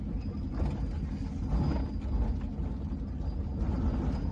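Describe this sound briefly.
Car driving on a rough unpaved road, heard from inside the cabin: a steady low engine and tyre rumble with scattered knocks and rattles from the bumpy surface.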